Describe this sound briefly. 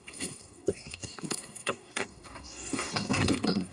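Scattered knocks and clatter of camping gear being handled.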